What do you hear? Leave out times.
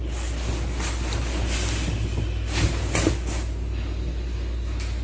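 A cat scrabbling on a leather sofa: several short scratchy scuffs.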